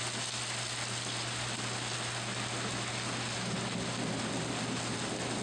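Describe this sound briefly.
Steady rain falling, an even hiss that runs on without a break, with a steady low hum underneath.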